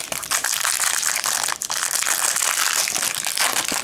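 A foil trading-card pack wrapper crinkling steadily in the hands as the pack is opened.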